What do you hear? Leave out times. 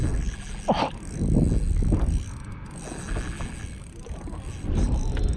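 Daiwa TD Black 2500 spinning reel clicking as its drag gives line to a hooked golden trevally on a run, under a steady low rumble.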